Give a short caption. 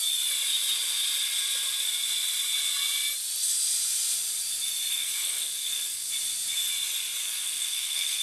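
Angle grinder with a thin cut-off disc cutting notches into a hardened file-steel knife blank: a steady high motor whine over the hiss of the disc grinding into the steel, the motor's note dipping and recovering several times as the disc is pressed in and eased off.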